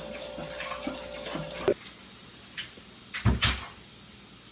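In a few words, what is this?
spoon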